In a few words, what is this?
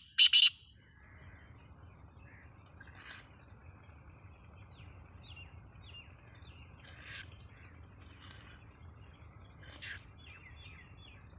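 francolin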